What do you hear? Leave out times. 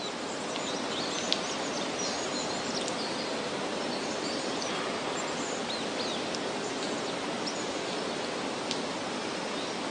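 Outdoor woodland ambience.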